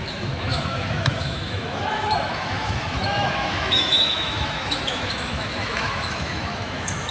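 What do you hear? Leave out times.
A basketball bouncing on a hardwood gym floor among indistinct voices of players and spectators, echoing in a large hall.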